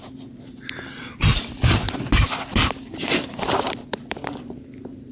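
Homemade vibratory screen separator running with a steady hum, with loose flakes rattling and crackling on its wire-mesh screen. The rattling grows loud and dense in the middle, then thins out.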